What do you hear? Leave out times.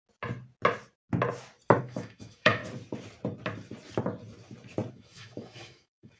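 Wooden rolling pin rolling out a ball of soft dough on a floured silicone mat over a wooden table: irregular knocks and thuds as the pin is set down and rolled back and forth, with a few short pauses.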